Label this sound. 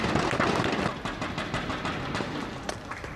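clapping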